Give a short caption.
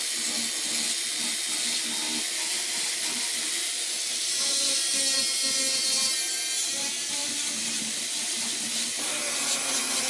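Foredom flex-shaft rotary tool with a fine Saburrtooth carbide burr grinding and smoothing catalpa wood.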